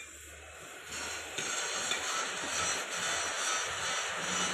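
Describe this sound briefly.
Oxy-fuel brazing torch hissing steadily while a pipe fitting is brazed.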